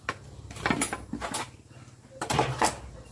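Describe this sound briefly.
Firewood sticks and split bamboo knocking and clattering against each other and the concrete floor as they are handled and pushed under a pot on a wood stove; irregular sharp knocks.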